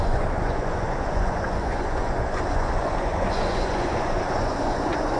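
Shallow river water rushing steadily over rocks, with wind rumbling on the microphone.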